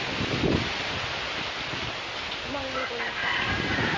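A rooster crowing in the background, a pitched call about three seconds in, over outdoor background noise. A short low thump comes under a second in.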